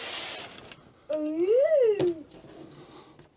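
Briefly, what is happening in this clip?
Privacy curtain being drawn across in a van: a brief swish of fabric.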